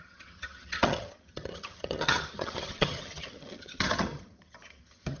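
Packaging and plastic being handled as a toy is freed from its box: irregular rustling with several sharp clicks, the sharpest a little past the middle.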